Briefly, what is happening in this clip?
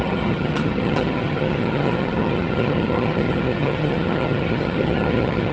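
Steady running noise of a passenger train heard from inside the carriage as it rolls through a rail yard: an even rumble with a steady hum over it and a few light clicks.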